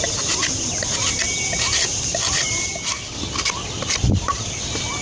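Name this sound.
knife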